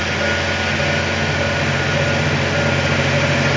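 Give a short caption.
KiHa 47 diesel railcar pulling away.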